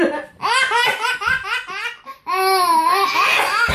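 Toddler laughing in quick bursts of short laugh pulses, then a longer drawn-out laugh in the second half.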